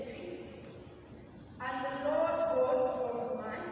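A man's voice speaking: quiet for the first couple of seconds, then a phrase from a little under two seconds in to near the end.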